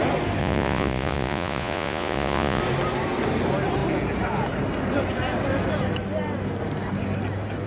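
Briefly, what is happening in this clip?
Indistinct crowd chatter from many voices.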